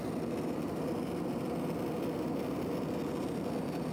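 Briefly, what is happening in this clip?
Loud, steady cabin noise of an Airbus A320-family jet airliner in flight, heard from a window seat over the wing: engine and airflow rush with a steady hum running through it and no change in level.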